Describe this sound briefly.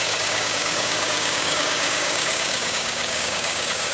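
3.6L Pentastar V6 idling with a tick from the rear bank's valvetrain. The cause is a broken rocker arm: its roller bearing has come apart and the camshaft lobe is chewing into it.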